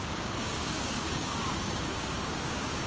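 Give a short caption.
Steady rush of a swollen, muddy river in flood, its fast current churning and breaking into waves along the bank.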